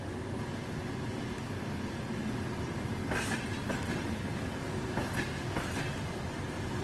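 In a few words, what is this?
diesel train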